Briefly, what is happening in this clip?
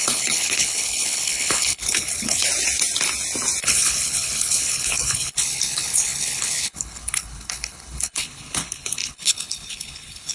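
Close eating sounds: food being torn apart and crunched.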